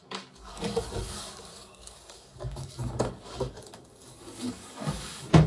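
Cardboard shipping box being opened by hand: the flaps scrape and rustle, with irregular knocks and one louder thump near the end.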